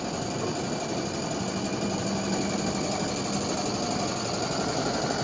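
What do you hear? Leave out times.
3/4-inch scale Maxitrak live-steam traction engine running under radio control, a rapid, steady beat of exhaust and clattering motion work as it drives along.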